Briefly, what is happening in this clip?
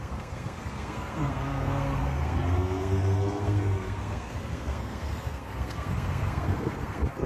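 City road traffic with cars passing, mixed with wind rumbling and buffeting on the phone's microphone.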